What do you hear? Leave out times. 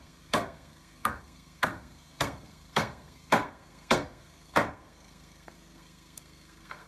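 Hand hammer driving nails into rough-sawn wooden siding boards.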